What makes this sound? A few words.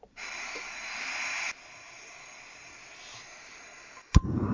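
camp stove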